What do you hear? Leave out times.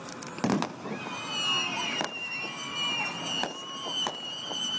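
Aerial fireworks show: a rapid series of sharp bangs from bursting shells, with hissing, crackling stretches between them.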